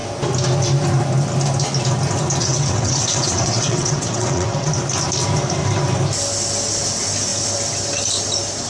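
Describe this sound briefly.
Tap water running into a steel bowl of rice in a stainless steel kitchen sink as the rice is rinsed and swished by hand, with dripping and small splashes.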